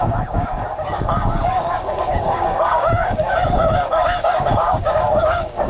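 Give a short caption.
A large flock of snow geese calling overhead in a dense, unbroken chorus of many overlapping honks.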